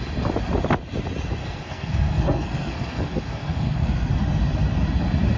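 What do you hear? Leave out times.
Freight cars of a passing manifest train, covered hoppers and tank cars, rolling by with a steady low rumble and a few sharp clacks of wheels over the rail joints.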